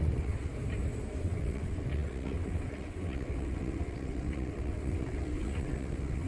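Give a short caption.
Airport moving walkway running, a steady low rumble with a faint rattle of its treads.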